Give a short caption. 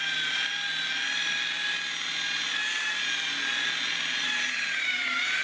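Electric rotary buffer spinning a foam polishing pad at about 1700 to 1900 RPM on a plastic headlight lens, polishing with machine polish.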